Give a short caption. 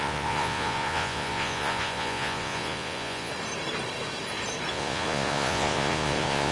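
Freight train of empty tank cars rolling past: steel wheels rumbling and clicking over the rail joints.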